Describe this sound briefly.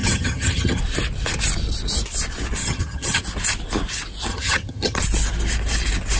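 A hand-held stack of Cardfight!! Vanguard trading cards being flipped through, each card slid from the front to the back of the pile: dry card-on-card rubbing with many irregular soft snaps.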